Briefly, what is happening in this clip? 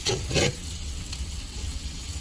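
Food sizzling in a hot frying pan.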